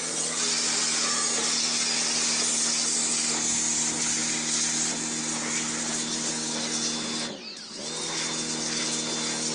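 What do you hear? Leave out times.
Pressure washer running: its motor and pump hum steadily under the hiss of the water jet.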